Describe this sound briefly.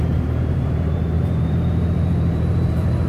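City bus running, heard from inside the cabin: a steady low engine drone with a faint high whine that rises in pitch as it gathers speed.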